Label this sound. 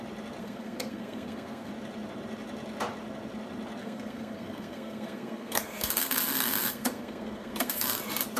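welder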